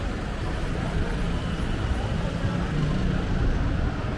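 Steady city street noise with a low traffic rumble.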